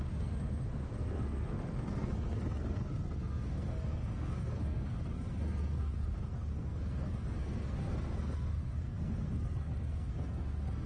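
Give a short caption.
Turbine-powered single-seat experimental helicopter in steady cruise flight, heard from inside its cockpit: a loud, steady drone of rotor and engine with a thin high whine over it.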